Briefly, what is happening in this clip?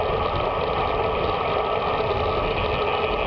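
Steady rush of wind and road noise on a handlebar-mounted GoPro Hero HD while riding a road bike at speed in a group.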